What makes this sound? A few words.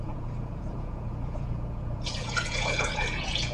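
water tap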